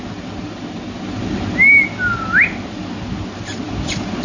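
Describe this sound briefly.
Indian ringneck parakeet whistling.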